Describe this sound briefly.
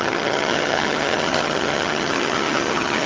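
New Holland C232 compact track loader's diesel engine running at a steady speed.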